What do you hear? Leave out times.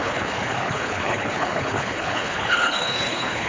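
Fast-flowing floodwater of a swollen river rushing steadily.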